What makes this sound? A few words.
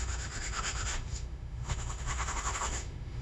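hand rubbing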